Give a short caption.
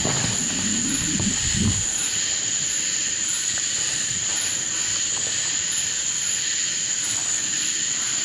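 Night insects, crickets or katydids, calling.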